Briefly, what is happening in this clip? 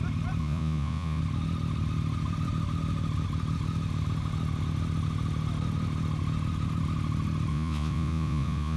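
Several motorcycle engines idling together: a steady low drone of running engines with no clear revving.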